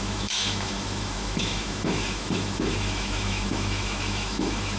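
Marker writing on a whiteboard: a sharp click about half a second in, then a string of faint taps and short squeaks as the letters are written, over a low steady hum.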